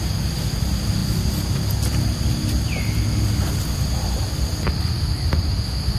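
Outdoor insect drone, a steady high hum, over a constant low rumble. A brief high falling chirp comes about two and a half seconds in, with a few faint clicks.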